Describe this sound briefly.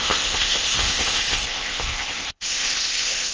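Squirrel pieces sizzling steadily as they brown in a hot cast-iron skillet, with scattered light clicks of tongs turning the meat against the pan.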